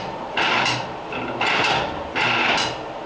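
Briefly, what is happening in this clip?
Vintage Walker four-post car lift, rigged with wire rope, being let down a little to settle onto its locks.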